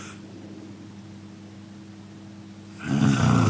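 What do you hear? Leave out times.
A man snoring in his sleep.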